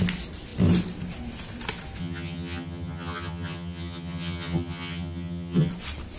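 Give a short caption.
A sheet of A4 paper rustling and creasing as it is folded and pressed flat against a tabletop by hand.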